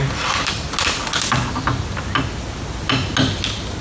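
Small metal parts of an SKS rifle clicking and tapping as they are handled and fitted at the receiver: a quick run of clicks in the first two seconds, then a few more a little after three seconds.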